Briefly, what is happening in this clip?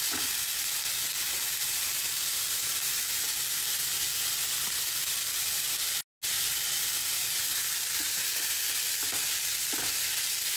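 Diced chicken and vegetables sizzling in a nonstick frying pan while being stirred with a wooden spoon, with faint scrapes of the spoon against the pan. The sizzle drops out briefly a few times.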